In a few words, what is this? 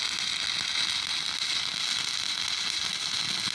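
welding arc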